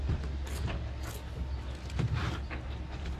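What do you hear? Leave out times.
Bricklaying trowels working mortar against solid concrete blocks and a mortar board: a string of short scrapes and knocks over a steady low rumble.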